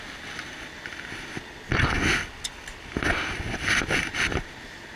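Handling noise: a sharp knock about two seconds in, then a second cluster of knocks and rustling about a second later, as flexible plastic tubing and a PVC pipe are handled.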